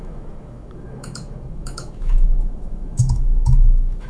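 A few separate, fairly quiet computer keyboard keystrokes, starting about a second in.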